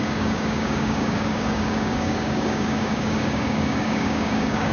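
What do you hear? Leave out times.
Horizontal hydraulic baler running with steady machine noise.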